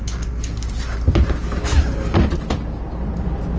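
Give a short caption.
Hand tools and bolts clinking and knocking against the engine's intake manifold.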